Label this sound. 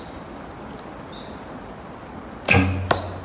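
bow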